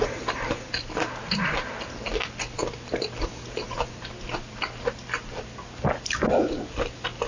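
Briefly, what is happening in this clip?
Close-miked chewing and mouth sounds of a person eating braised pork belly adobo and rice by hand: many sharp, irregular smacks and wet clicks.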